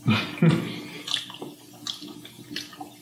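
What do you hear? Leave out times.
Wet chewing and mouth sounds of people eating, with scattered small clicks.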